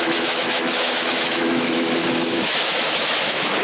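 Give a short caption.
Yamaha Y135LC moped's 135 cc single-cylinder four-stroke engine running hard at high speed, with heavy wind buffeting the microphone.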